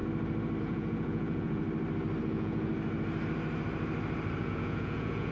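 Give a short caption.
Otokar M-2000 midibus's air-cooled Deutz F4L912 four-cylinder diesel, heard from inside the bus, running loud and steady under load.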